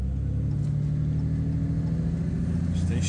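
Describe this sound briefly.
A Ram pickup's Cummins diesel with a straight-pipe exhaust, heard from inside the cab. It drones low while cruising.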